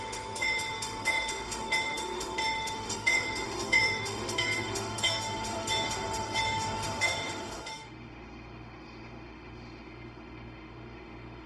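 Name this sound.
diesel locomotive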